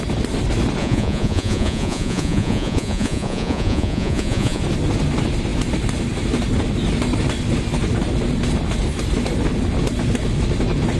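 Passenger train running along curved track, heard from aboard one of its coaches: a steady rumble of steel wheels on rail, with the clickety-clack of wheels passing over rail joints.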